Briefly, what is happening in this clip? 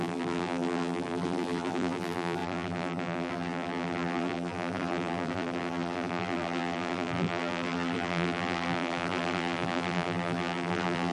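Steady noise of heavy ocean surf, large waves breaking and foaming, with wind on the microphone.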